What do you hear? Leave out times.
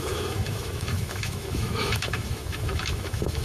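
Oil drain plug being unscrewed by hand from the oil pan of a 2007 Toyota Prius: faint scattered clicks and taps of the plug and gloved fingers.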